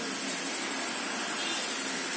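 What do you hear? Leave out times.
Steady, even background noise, a constant hiss and hum with no distinct events.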